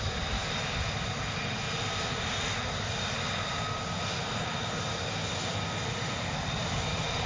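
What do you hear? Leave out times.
RAF F-35B Lightning II's Pratt & Whitney F135 turbofan at taxi power: a loud, steady jet rush and whine with constant high-pitched tones.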